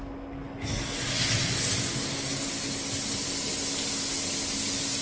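A shower is turned on at its single-handle valve. About a second in, water from an overhead rain shower head starts spraying and splashing down in a steady hiss, over a steady low hum.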